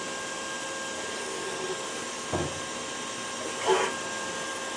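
Milltronics TRM 3016 CNC mill running an automatic touch-probe cycle: a steady machine hum with a few faint steady tones. There is a soft knock about two and a half seconds in and a short whirr at about four seconds.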